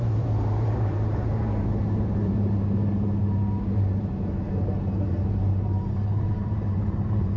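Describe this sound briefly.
Motorboat engine running under way, its steady note shifting a few times, over a steady hiss.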